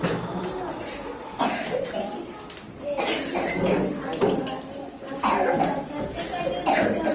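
Young children's voices and chatter, with four sudden, louder bursts spread through it.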